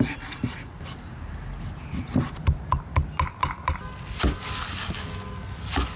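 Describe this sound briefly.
Kitchen knife chopping raw beef on a wooden chopping board: scattered knocks.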